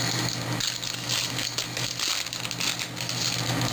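Foil wrapper of a 2010 Bowman baseball card pack crinkling as it is torn open by hand, a dense run of crackles that is busiest in the middle.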